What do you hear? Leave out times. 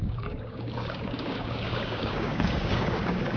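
Kayak under way across open water: a steady rush of water along the hull and spray at the stern, with wind on the microphone.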